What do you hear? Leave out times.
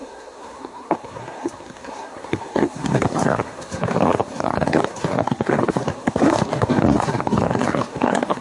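Russian hounds giving tongue faintly in the distance while running a hare.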